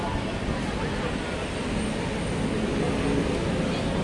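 Steady city road traffic noise, a continuous low rumble of cars and motorcycles, with faint voices mixed in.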